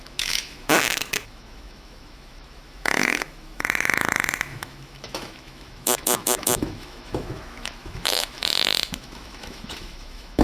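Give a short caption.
A long string of fart sounds at irregular intervals.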